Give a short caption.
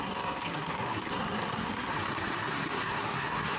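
Farmtrac 60 tractor's three-cylinder diesel running steadily under load, driving a PTO-powered Maschio mulcher whose spinning rotor shreds dry straw stubble. A loud, continuous mechanical din over a constant engine hum.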